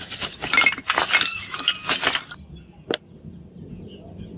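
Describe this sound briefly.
Lumps of charcoal clinking and clattering onto bricks and one another as they are tipped out of a bag into a brick forge trough, a quick irregular run of sharp clinks.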